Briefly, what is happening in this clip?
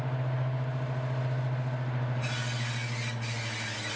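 Class 55 Deltic diesel locomotive's twin Napier Deltic two-stroke engines running steadily.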